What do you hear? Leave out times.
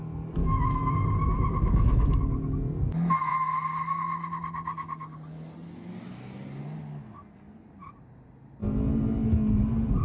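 Hyundai Verna 1.5 engine held at rising revs for a drag-race launch.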